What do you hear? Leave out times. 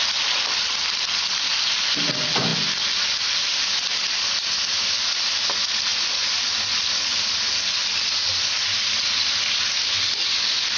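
Pork tongue pieces, garlic and marinade sizzling steadily as they fry in a wok, with a metal spatula stirring and knocking against the pan now and then.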